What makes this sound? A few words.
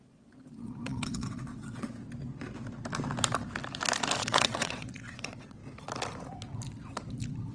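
chewing crackers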